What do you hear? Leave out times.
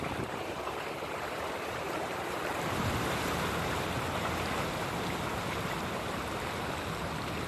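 Car tyres pushing through flooded road, a steady rushing and sloshing of water.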